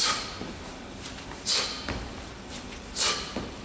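Sharp, hissing breaths forced out with each kettlebell swing, three of them about a second and a half apart, each fading quickly, with a couple of soft thuds between them.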